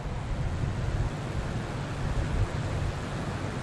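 Steady background noise, an even hiss with a low hum beneath it, during a pause in speech.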